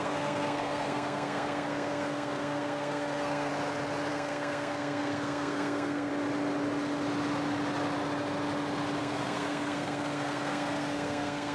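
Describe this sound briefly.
Aircraft ground support cart running steadily, feeding the parked aircraft through a yellow air duct.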